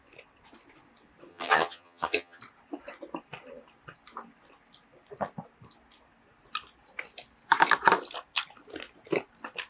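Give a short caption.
Close-miked chewing and mouth sounds of a person eating shredded kalua pork and rice: irregular wet smacks and small clicks.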